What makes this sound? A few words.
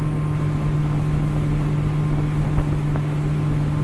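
motorboat engine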